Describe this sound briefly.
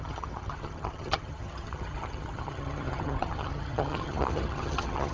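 A vehicle's engine running steadily at low speed on a rough dirt road, with scattered knocks and rattles from the bumps.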